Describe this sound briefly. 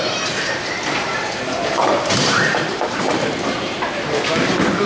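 Bowling alley sound: a steady murmur of many voices, broken several times by the thud and clatter of bowling balls and pins on the lanes, echoing in the large hall.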